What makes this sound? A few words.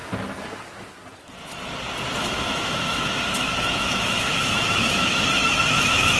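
electric train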